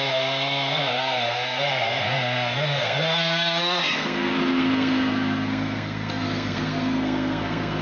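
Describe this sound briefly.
Chainsaw cutting through an oak log.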